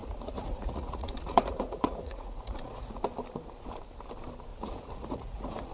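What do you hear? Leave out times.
Canyon Nerve 27.5 mountain bike riding a rocky trail.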